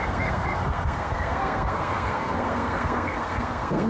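Canada goose goslings peeping faintly, short rising-and-falling peeps, three in quick succession and then a few scattered ones. An adult Canada goose starts honking loudly at the very end.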